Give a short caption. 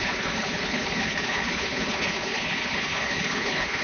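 JR Central N700-series Tokaido Shinkansen train passing through the station at high speed without stopping, a steady loud rush of running noise with a high hiss in it.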